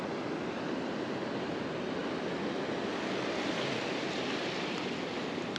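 Shallow ocean surf washing in over sand, a steady rush of waves and foam that swells a little around the middle.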